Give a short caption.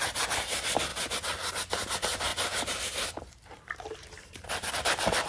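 Hand scrub brush scrubbing a car's floor carpet in rapid back-and-forth strokes.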